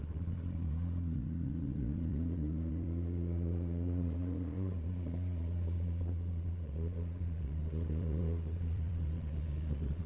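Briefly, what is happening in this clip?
Motorcycle engine heard from on the bike while riding.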